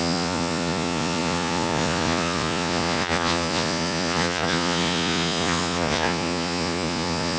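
Diesel engine of a JCB 3DX backhoe loader running steadily under load as it digs and loads soil, with a few sharp knocks and clanks, the clearest about three seconds in, near five, and near six and a half.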